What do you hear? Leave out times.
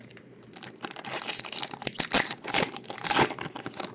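Foil trading-card pack wrapper being torn open and crinkled by hand.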